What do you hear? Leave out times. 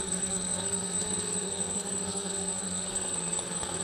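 Multirotor drone's motors and propellers whining steadily, heard from the drone's own on-board camera.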